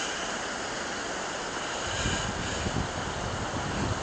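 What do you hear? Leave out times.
Floodwater rushing and churning over a submerged path, a loud, steady rush of water.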